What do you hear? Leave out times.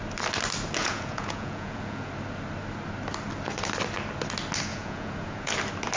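Plastic and foil food packaging of a self-heating ready-meal pack crinkling and crackling as it is handled and opened, in irregular bursts with sharp clicks.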